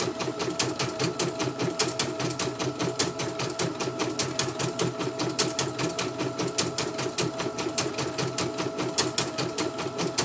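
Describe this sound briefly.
CNY portable embroidery machine stitching at speed.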